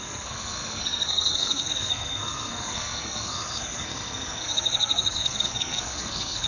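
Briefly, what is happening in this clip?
Insects chirping in rapid pulsing trills, in three bursts, over a steady hiss of outdoor ambience.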